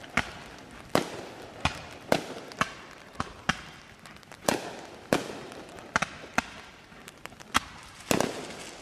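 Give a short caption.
Fireworks display.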